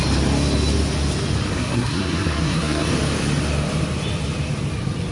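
Low, steady motor rumble, an even hum without rises or falls.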